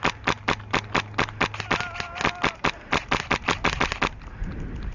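Airsoft rifle firing a rapid string of single shots, about four to five a second, which stops about a second before the end.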